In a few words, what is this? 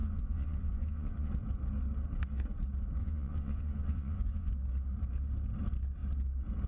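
bicycle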